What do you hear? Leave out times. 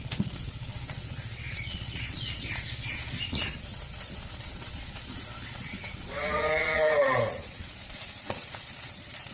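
Chicken pieces sizzling faintly on a wire grill over glowing charcoal.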